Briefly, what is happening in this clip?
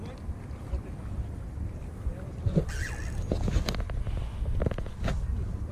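Wind rumbling on the microphone, with scattered clicks and knocks of a spinning reel being cranked and handled while a hooked fish is played on a bent rod.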